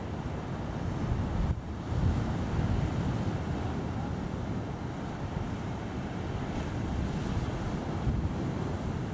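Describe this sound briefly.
Sea surf breaking on rocks and a sandy shore, a continuous wash of waves, with wind blowing on the microphone in gusts.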